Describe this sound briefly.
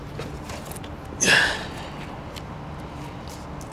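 Beer cans being handled: rustling with a few sharp clicks and taps.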